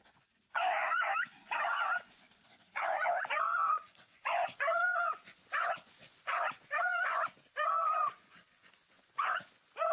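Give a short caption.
Beagles baying while running a track in brace.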